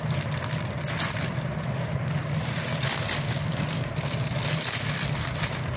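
Scissors cutting through a plastic courier mailer bag, with irregular crinkling and rustling as the plastic is cut and pulled open. A steady low hum runs underneath.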